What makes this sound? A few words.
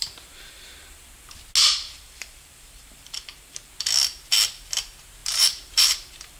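ratchet wrench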